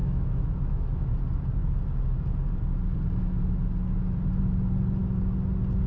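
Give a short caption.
Steady engine and road noise from a 2003 Mercedes-Benz E500 4Matic's 5.0-litre V8 while driving. The low engine note drifts slightly in pitch.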